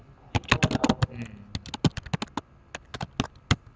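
Typing on a computer keyboard: a quick, uneven run of key clicks that stops about three and a half seconds in.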